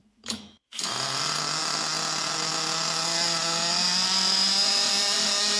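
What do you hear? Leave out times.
A few clicks and knocks.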